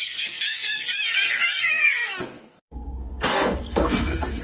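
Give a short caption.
A cat yowling in a fight standoff.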